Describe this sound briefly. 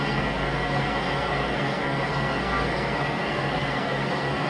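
NordicTrack treadmill's motor and belt running steadily at walking pace, a constant high whine over a low hum.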